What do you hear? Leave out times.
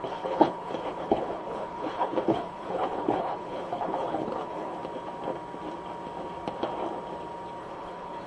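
Poly deco mesh rustling and crinkling as it is handled and fluffed into ruffles.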